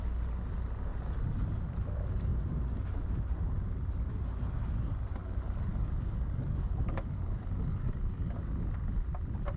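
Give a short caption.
Steady low rumble of wind buffeting the microphone over choppy water lapping against a small boat's hull.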